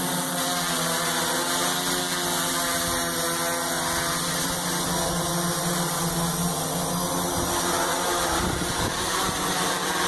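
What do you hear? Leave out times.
Electric multirotor drone hovering: a steady whir of its propellers and motors, pitch wavering slightly as the motors adjust.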